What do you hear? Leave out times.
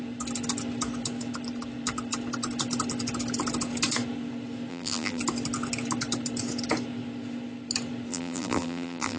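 Typing on a computer keyboard in short runs of quick keystrokes with brief pauses between them, over a faint steady hum.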